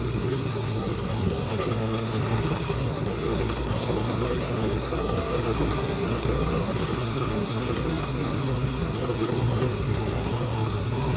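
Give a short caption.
Engine-driven sugarcane juice crusher running steadily, its flywheel turning the rollers as cane stalks are fed through and crushed.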